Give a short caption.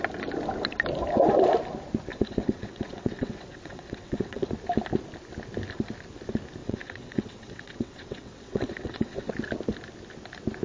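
Muffled underwater sound heard through an action camera's waterproof housing: a steady scatter of small clicks.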